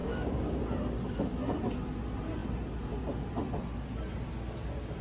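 In-car running sound of a JR Central 313 series 3000-subseries electric multiple unit: a steady low rumble of wheels on rail, with several knocks as the wheels pass over rail joints.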